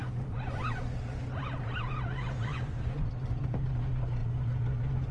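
Outboard motor running steadily at trolling speed, a low even hum, with wind and water noise on the microphone.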